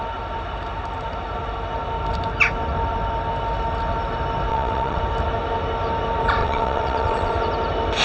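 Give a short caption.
Freight train approaching, its rumble and a steady whine growing louder, with two short hisses late on.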